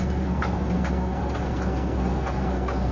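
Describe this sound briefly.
GE 70-tonner diesel locomotive running along the track, its engine holding a steady low hum under irregular sharp clicks from the wheels on the rails.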